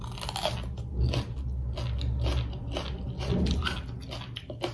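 A person biting into and crunching a raw green vegetable close to the microphone, with repeated crisp crunches as she chews, over a steady low hum.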